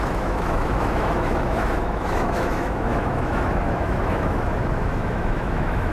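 Steady low rumble of bus engines running, mixed with general bus-terminal traffic noise.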